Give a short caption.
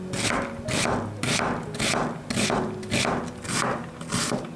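Chef's knife chopping onion on a wooden cutting board.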